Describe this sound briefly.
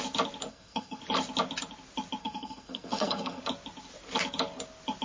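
Rhombic-drive Stirling engine charged to 2 bar and turned over slowly by hand for a compression check: the drive mechanism clicks in short runs of quick ticks, with a few sharper knocks.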